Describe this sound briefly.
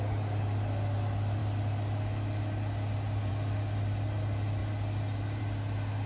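Heavy diesel machinery of a bored-piling rig running steadily with a deep, even hum.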